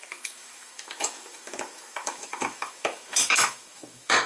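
Small clicks and light taps of Hope Tech 3 Duo brake-lever parts, the aluminium lever blades, pivot and master cylinder body, being handled and fitted together. Two louder, longer handling noises come a little over three seconds in and near the end.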